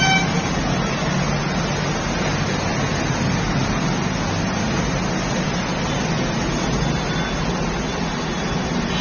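Heavy monsoon rain falling in a steady, even hiss over a flooded city street. A brief tone sounds at the very start.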